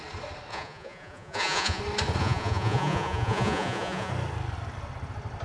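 Small motorcycle engine started: it catches suddenly about a second in, then settles into a steady idle.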